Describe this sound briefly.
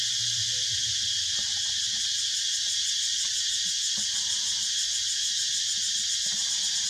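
Loud, steady chorus of forest insects: a continuous high-pitched drone with a fine, rapid pulsing.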